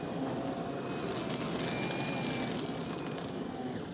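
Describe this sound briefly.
Shark Navigator upright vacuum running over carpet with its brushroll spinning: a steady motor whine over a rushing, crackly suction noise.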